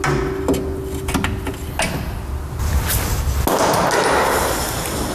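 Metal clinks and knocks from a just-removed front shock absorber of a GMT400 truck being handled, then a sharp knock as it is set down and about a second of scraping as it slides across the concrete floor.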